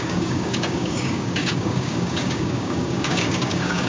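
Steady low roar of a gas burner used for frying jalebi, with several light metallic clinks of a perforated ladle against an aluminium pot of sugar syrup.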